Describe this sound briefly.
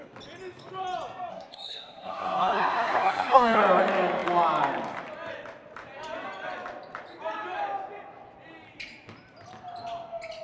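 Game sound in a basketball gym: a basketball bouncing on the hardwood court against the hall's steady background. Voices shout and cheer in bursts several times.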